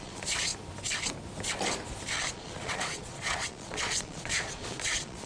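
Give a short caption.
Tip of an apple peeler scraping shavings off a slab of chocolate.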